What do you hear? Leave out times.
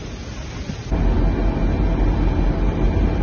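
A steady hiss.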